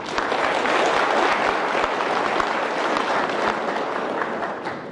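Audience applauding, a dense patter of many hands clapping that starts at once and tapers off near the end.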